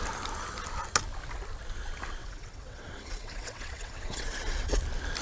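Spinning reel being cranked to bring in a hooked catfish, with a few faint clicks, over wind rumbling on the microphone and water lapping at the bank.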